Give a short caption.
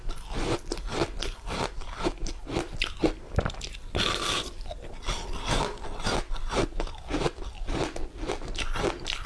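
Close-miked biting and chewing of hard ice frozen with passion fruit: a dense run of sharp crunches and crackles, with a few louder bites among them.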